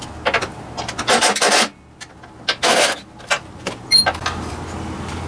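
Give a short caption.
Tools and metal parts scraping and rubbing on a lawn tractor being taken apart: several short scrapes.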